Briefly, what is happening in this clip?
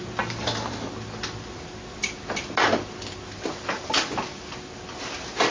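Irregular metallic clanks and knocks as the CNC table's sub-frame is worked by hand onto its spring-loaded wheels.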